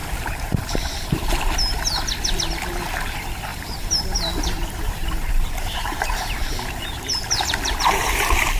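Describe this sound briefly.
People wading through shallow floodwater, water sloshing and trickling around their legs.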